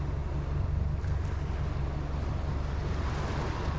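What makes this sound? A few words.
waves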